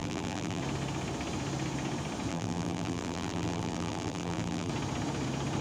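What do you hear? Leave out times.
Combine harvester running steadily while its unloading auger pours threshed wheat into a tractor trolley. The engine and machinery make a dense, even noise with a low, pulsing hum.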